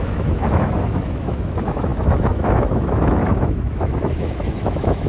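Ocean surf breaking on a sandy beach, under a steady rumble of wind buffeting the microphone.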